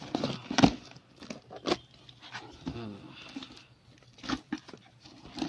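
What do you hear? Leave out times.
A taped cardboard parcel being torn open by hand: packing tape ripping and paper and plastic crinkling.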